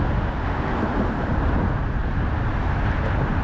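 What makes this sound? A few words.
car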